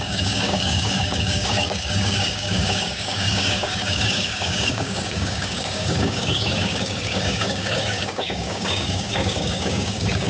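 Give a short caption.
Rotary coconut grater shredding the white flesh from a coconut half.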